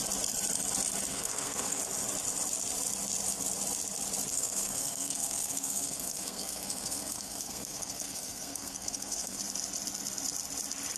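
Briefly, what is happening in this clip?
Automatic MIG welding torch running an arc on a steel pipe turning in a chuck, giving a steady crackling hiss of the arc over a low machine hum.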